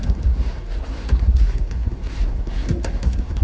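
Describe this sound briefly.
Typing on a laptop keyboard: a run of quick, irregular key clicks.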